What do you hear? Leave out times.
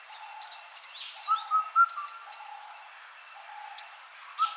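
Wild birds calling.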